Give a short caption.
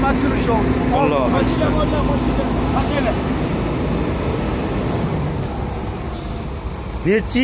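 A man talking over the steady engine drone of a Volvo ABG6870 asphalt paver working nearby.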